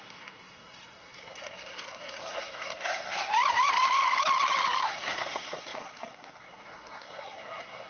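Lehner brushless electric motor of an RC racing catamaran whining at full speed as the boat runs past close by. The whine climbs in pitch and loudness over about two seconds, is loudest around the middle, then drops in pitch and fades, with a hiss of spray underneath.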